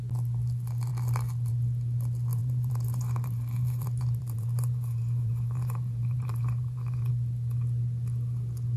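Hot water from a kettle poured in a thin stream onto dried chrysanthemum flowers in a stainless mesh tea infuser, with soft irregular ticks and trickling. A steady low hum runs under it and is the loudest sound.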